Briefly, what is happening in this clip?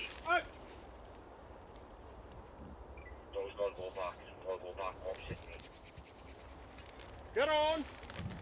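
A gundog whistle blown in three steady, high-pitched blasts, the handler's whistle commands to a Labrador retriever hunting out in the field.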